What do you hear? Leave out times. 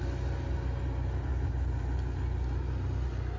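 Steady low rumble of heavy diesel machinery running.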